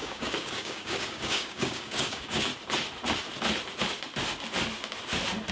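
Large cardboard boxes scraping, rubbing and knocking as an inner box is shaken and slid out of its cardboard shipping box, in quick irregular strokes.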